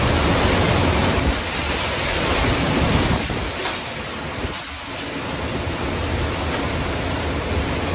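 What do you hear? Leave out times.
Tornado wind and driving rain.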